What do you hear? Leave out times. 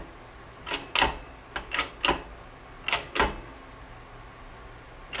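Sharp clicks and clacks from a 12-ton shop press being worked as it slowly presses a new bearing into a snowmobile idler wheel.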